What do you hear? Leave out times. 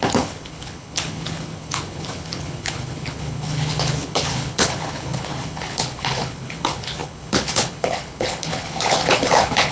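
Homemade glue-based jelly slime being stretched and kneaded by hand and stirred with a spoon in a plastic tub: an irregular run of small sticky clicks and snaps.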